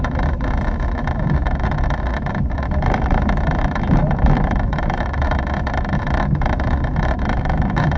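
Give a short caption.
Cabin noise of a police patrol car driving: a steady engine and road-noise rumble with frequent small rattles and clicks from the interior.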